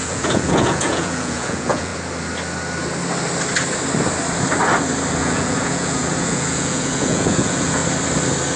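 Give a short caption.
Caterpillar 336D2 hydraulic excavator's diesel engine running steadily under load as the machine works at full hydraulic pressure.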